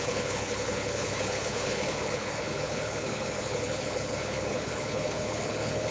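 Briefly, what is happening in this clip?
Large band sawmill running steadily with its blade cutting through a trembesi (rain tree) log, a continuous machine drone with a high tone that wavers slightly in pitch.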